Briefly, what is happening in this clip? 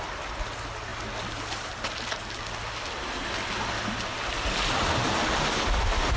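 Sea waves washing onto a sandstone shore.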